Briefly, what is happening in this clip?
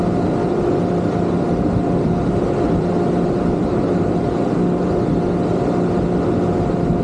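Twin Yamaha 250 outboard motors on a Kingfisher 3025 GFX running steadily under way: an even engine drone over a rushing hiss.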